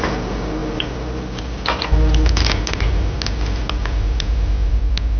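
Scattered light clicks and taps of a metal spoon and peanuts against a porcelain bowl as peanuts are sprinkled onto a coconut-milk dessert, over a low rumble that comes in about one and a half seconds in.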